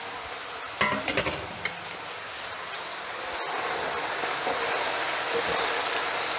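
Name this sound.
frying food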